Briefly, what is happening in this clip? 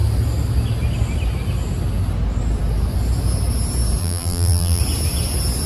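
Outdoor insect chorus: a steady high buzzing trill on two pitches.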